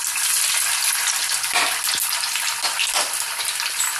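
Batter-coated chicken pieces deep-frying in hot oil in a steel kadai, with a steady crackling sizzle. Three sharp knocks come in the middle as the pieces are stirred with a spatula against the pan.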